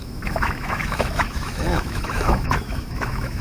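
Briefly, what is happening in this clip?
Hooked crappie splashing and thrashing at the water's surface as it is reeled in beside the boat, in many short, irregular splashes.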